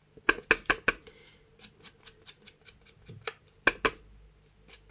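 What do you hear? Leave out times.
Scissors snipping paper.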